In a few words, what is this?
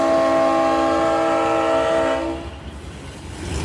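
train horn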